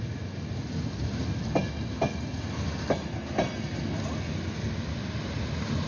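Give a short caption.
A PKP Intercity EU07 electric locomotive rolling slowly past during shunting.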